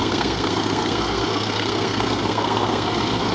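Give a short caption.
Large truck-mounted wood chipper running steadily under load with its crane grapple feeding a log into the infeed: a constant engine drone with a low steady hum.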